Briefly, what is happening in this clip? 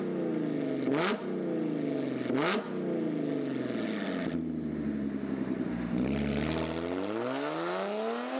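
Audi B8 S4's supercharged 3.0 V6 revved at a standstill through an Armytrix valved cat-back exhaust: quick blips and two long sweeps up and back down.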